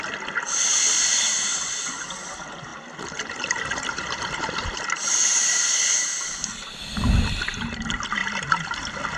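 Diver breathing through a scuba regulator, heard underwater: three long hissing inhalations about every four and a half seconds, with a low rumbling burst of exhaled bubbles between the second and third.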